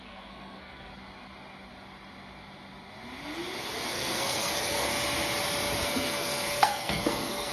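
Brushless-motor pet blower running at low speed, then about three seconds in spinning up with a rising whine to a steady, much louder high-speed whir and rush of air. A short click near the end.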